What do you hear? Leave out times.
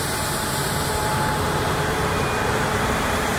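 CLAAS Lexion 8800 combine harvester running under load while stripping a crop, a steady dense engine and machinery noise with a few faint steady tones.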